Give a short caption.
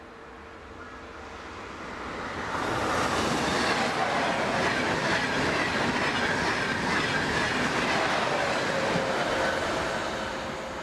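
A TGV POS high-speed electric trainset passing at speed.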